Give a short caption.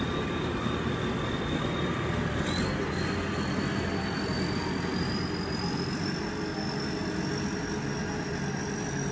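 Tracked rice combine harvester running steadily under power.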